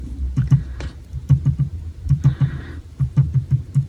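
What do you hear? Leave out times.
Round foam ink dauber tapped repeatedly onto paper on a cutting mat, dabbing yellow ink onto the edges.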